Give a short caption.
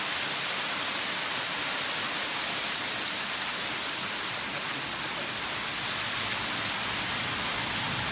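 A waterfall cascading over rock: a steady rush of falling water.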